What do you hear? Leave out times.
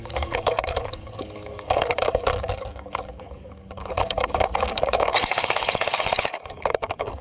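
Movement noise from a player advancing.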